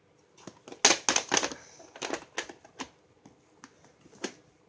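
A plastic VHS cassette and its plastic clamshell case being handled: a run of sharp clicks and knocks, loudest and closest together about one to one and a half seconds in, then scattered clicks.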